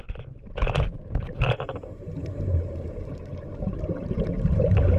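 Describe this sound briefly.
A scuba diver breathing through a regulator, heard underwater.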